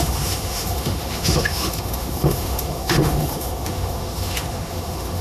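Spoon stirring a wet chicken and bamboo-shoot curry in a pot, with four short knocks of the spoon against the pot about a second apart over a low steady hum.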